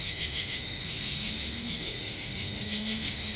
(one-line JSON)
{"title": "Serpentine Trail, Owings Mills, MD, USA - Serpentine Trail", "date": "2019-09-09 10:03:00", "description": "An orchestra of crickets and cicadas play out in the night, an hour northwest from Baltimore.", "latitude": "39.41", "longitude": "-76.84", "altitude": "185", "timezone": "America/New_York"}